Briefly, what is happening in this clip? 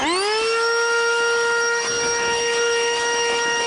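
Electric leaf blower running faintly with a steady high whine.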